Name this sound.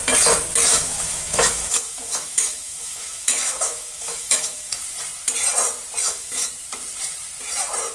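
stirring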